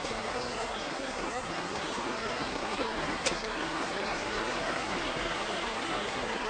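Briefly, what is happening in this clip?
Steady rushing of running water.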